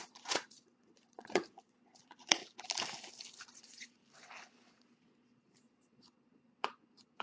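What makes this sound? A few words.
plastic wrapping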